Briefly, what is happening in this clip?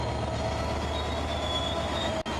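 Irish Rail 071 Class diesel locomotive with its EMD 12-cylinder engine, drawing a rake of Mark II coaches. It grows steadily louder as it approaches and passes close by. A high whine waves up and down in pitch over a low engine rumble.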